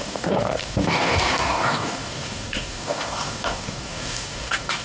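Close-miked eating sounds: a swallow of tea about half a second in, then a mug knocked down onto a wooden board about a second in, followed by quiet chewing with a few light clicks of a fork.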